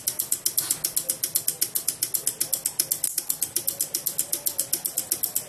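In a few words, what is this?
relay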